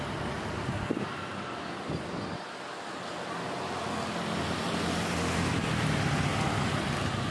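Airbus A350-941 jet airliner's engines, a steady rumble as it rolls along the runway, growing louder from about a third of the way in.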